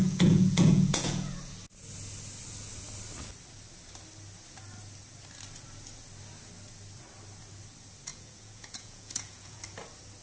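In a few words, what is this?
water tap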